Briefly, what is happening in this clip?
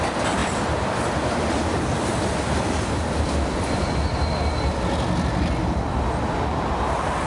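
Freight train running along the track: a steady rumble of wheels on rail and locomotive noise.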